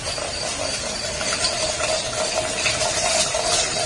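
Hot water poured in a thin stream from a cast-iron kettle into a glass tea pitcher through a metal strainer: a steady trickling splash that holds throughout. Beneath it runs a steady hiss and a faint high chirp repeating about three times a second.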